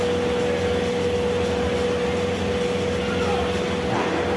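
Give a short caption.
Live wrestling-ring ambience.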